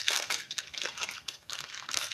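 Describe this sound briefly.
Small clear plastic packet crinkling faintly as fingers pick at it and peel it open: a steady run of small, quick crackles.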